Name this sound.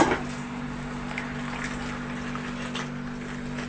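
pressure cooker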